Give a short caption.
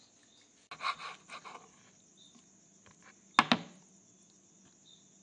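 Kitchen knife cutting raw liver on a plastic cutting board.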